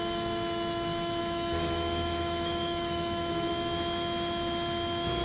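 Parrot Disco fixed-wing drone's electric motor and pusher propeller running steadily at cruise power, heard from on board as a steady whine. A low wind rumble comes and goes, stronger about one and a half seconds in and again near the end.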